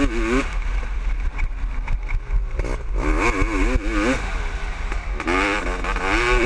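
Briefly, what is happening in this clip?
1996 Honda CR500 500cc two-stroke motocross engine being ridden hard, heard from the rider's helmet.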